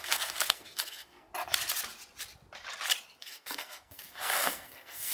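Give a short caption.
Crumpled brown paper packing crinkling and rustling in irregular bursts as it is grabbed and pulled out of a cardboard box.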